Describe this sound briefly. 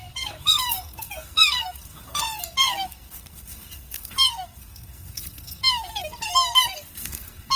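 Short, squeaky, whistle-like animal calls, often two or three in quick succession, repeated all through over a low steady rumble.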